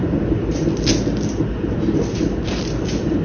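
Small bell on a cat's wand toy jingling in short, irregular shakes as the toy is swung for the cat, loudest about a second in.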